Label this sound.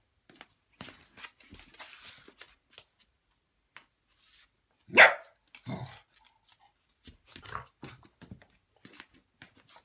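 dog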